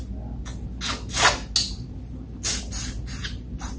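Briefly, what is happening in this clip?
Close-up wet mouth sounds of someone sucking soup off her fingers while eating by hand: a series of short smacks and slurps.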